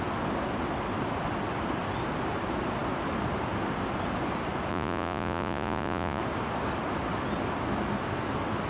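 Steady outdoor background hiss, with a few faint, short, high bird chirps scattered through it.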